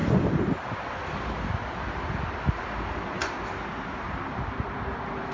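Doors of a stopped Siemens U2 light-rail car opening with a brief rumble about half a second in, over a steady hum from the standing train, with a couple of sharp clicks a little later.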